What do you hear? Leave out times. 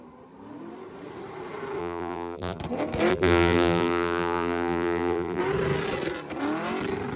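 Pontiac G8's engine revving up and down again and again while its tires squeal and skid through donuts.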